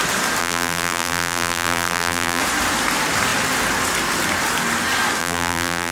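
A large crowd applauding steadily, a dense even patter of clapping. A few sharp cracks stand out about a second apart in the first half.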